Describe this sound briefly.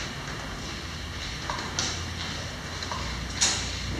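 Paper and folders being handled at a meeting table.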